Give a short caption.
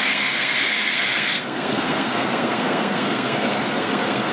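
Car wash air blowers running with a loud, steady rush.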